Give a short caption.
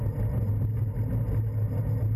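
Steady low rumble of a bicycle moving through city traffic, picked up by a GoPro Hero 2 on the handlebars, with the noise of buses and taxis around it.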